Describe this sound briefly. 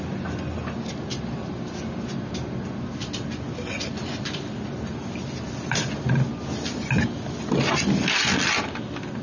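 Unboxing handling noises.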